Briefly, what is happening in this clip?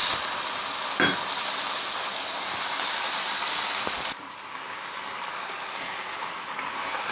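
Onion-and-spice masala frying in oil, a steady sizzle as pieces of raw duck meat are added to the pan.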